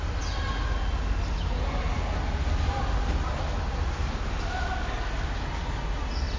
Soundscapes > Urban
Tirana Residential amb1
A quiet morning in a residential street in Tirana, Albania. Schoolyard in the background, a neighbour using a grinder nearby, some cars. 2 x Micbooster EM272 mics in AB stereo (+/- 80cm)
albania, ambiance, ambience, city, field-recording, grinder, schoolyard, Shqiptar, tirana, urban